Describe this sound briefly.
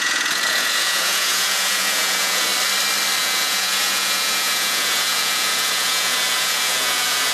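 Engine of a homemade bandsaw mill starting.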